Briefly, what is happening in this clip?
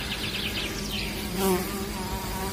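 Honeybees buzzing faintly at the entrance of a swarm trap that a swarm has moved into, the colony flying actively.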